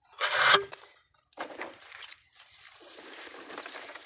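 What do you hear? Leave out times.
Lever-operated sugarcane bud cutter chopping cane stalks into short single-bud setts.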